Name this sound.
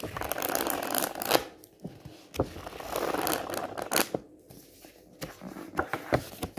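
book pages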